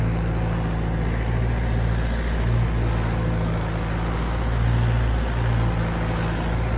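Mahindra Arjun Novo 605 4x4 tractor's 57 hp turbo diesel engine, its fuel injection pump modified, running steadily under load while pulling a tine cultivator through the soil.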